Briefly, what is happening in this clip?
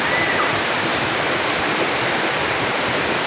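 Outdoor ambience of birds calling in tropical vegetation over a steady hiss.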